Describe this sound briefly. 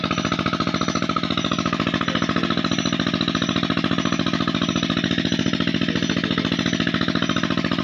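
Petter diesel engine driving a tubewell pump, running steadily with a fast, even knocking beat.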